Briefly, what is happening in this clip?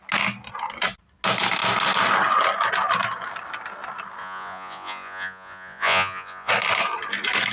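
Marbles rolling around a plastic spiral-funnel marble run.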